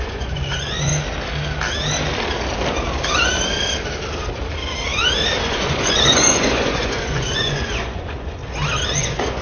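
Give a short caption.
Electric motor and gearbox of a Tamiya CW-01 Unimog radio-controlled truck whining.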